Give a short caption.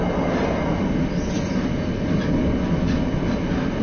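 Steady rumble of an electric commuter train running along the line, heard from inside the carriage, with a faint steady whine above the wheel-and-rail noise.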